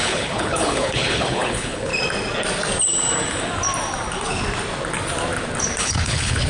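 Table tennis ball clicking off paddles and the table in a rally, with a pause in the middle before a serve and play resuming near the end; a few short high squeaks about two to three seconds in. A murmur of voices in a large echoing hall runs underneath.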